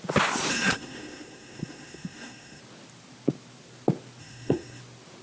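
Several sharp taps on a hard surface, likely the tablet screen or desk: the loudest about half a second in, just after a brief rustle, then three more evenly spaced about half a second apart past the middle, with a few fainter ticks between.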